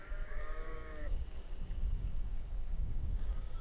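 A single drawn-out animal call, about a second long near the start, over a steady low rumble.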